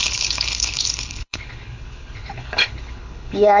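Bay leaves and whole seeds sizzling in hot oil in a metal wok for a tempering. The sizzle is strong at first and dies down within the first second, then goes on faintly after a brief break.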